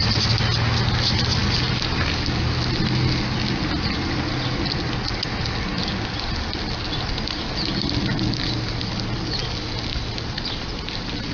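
Giant Chinook bicycle rolling along an asphalt road: a steady rush of tyre and wind noise with scattered light clicks and ticks.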